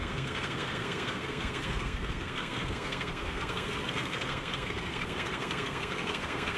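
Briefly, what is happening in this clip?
Massey Ferguson 87 combine harvester running steadily while harvesting barley: a constant engine note under the dense noise of the cutting and threshing mechanism at work.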